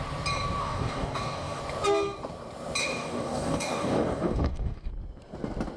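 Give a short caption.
Metra commuter train passing close: the cars roll by with a dense rattle and clatter of wheels over the rails.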